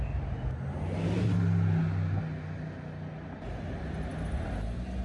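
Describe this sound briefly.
Street traffic: a car passes close by.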